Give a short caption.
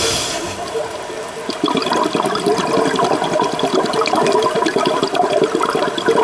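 Underwater recording of scuba divers' exhaust bubbles gurgling from their regulators.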